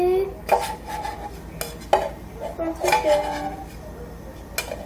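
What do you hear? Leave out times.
A metal spoon scooping Nesquik chocolate powder and knocking against its container.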